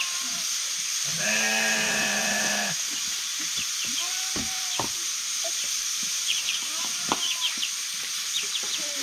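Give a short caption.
Sheep bleating repeatedly, with scattered clicks and knocks.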